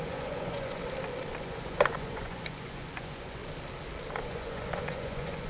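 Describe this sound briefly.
Steady hiss and low hum picked up by a camera riding on a high-altitude balloon's flight string, with a few sharp clicks or knocks from the payload.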